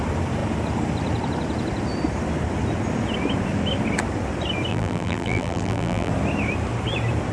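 Small birds chirping a few times over a steady low rumble of outdoor background noise, with one sharp click a little past the middle.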